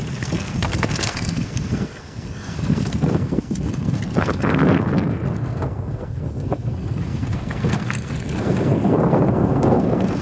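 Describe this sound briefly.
Wind buffeting a helmet camera's microphone as a mountain bike descends fast over loose, rocky trail, with the tyres crunching over gravel and stones and the bike clattering in frequent irregular knocks.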